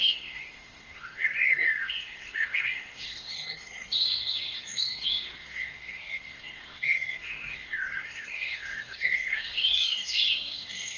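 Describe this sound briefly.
Birds chirping and calling in bunches of quick, gliding notes with short pauses between, over a faint steady hiss.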